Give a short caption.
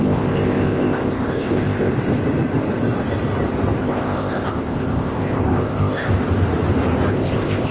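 A freight train's double-stack container well cars rolling past close by, a steady rumble with the clack of wheels over the rail joints.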